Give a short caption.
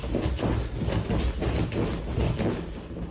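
Bare feet jumping on an inflated air mattress: a rapid run of thumps as the mattress flexes.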